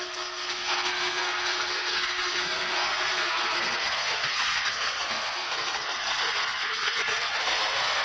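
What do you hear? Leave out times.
A steady, loud hiss like rushing air or spray.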